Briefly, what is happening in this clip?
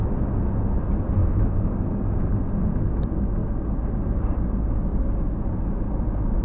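Steady low rumble of a car driving at road speed, engine and tyre noise heard from inside the cabin.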